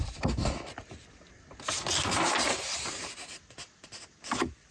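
Pages of a thick paperback catalog, the 950-page Numrich Commercial Firearms Reference Guide #33, being turned by hand. A soft thump comes about half a second in, then paper rustles for about a second and a half, and there is one short rustle near the end.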